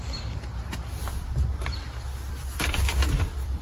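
Someone climbing up into a low cab forward truck's cab through the open driver's door: scattered clicks, then a cluster of knocks and clicks about three seconds in, over a low rumble.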